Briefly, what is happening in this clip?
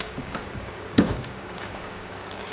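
Hand staple gun driving staples through the paper facing of fiberglass batt insulation into wooden floor joists.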